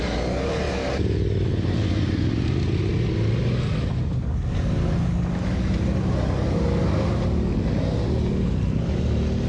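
BMW F800 GS parallel-twin engine running as the bike is ridden along a dirt track, the engine note rising and falling with the throttle. The sound changes abruptly about one and a half seconds in.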